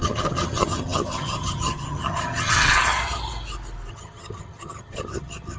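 Block of ice rubbed back and forth over the blade of a wooden hand ice-shaving box, a repeated rasping scrape of ice being shaved into snow for an ice gola. Loudest about three seconds in, then growing quieter.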